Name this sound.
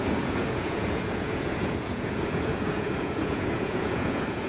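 freight train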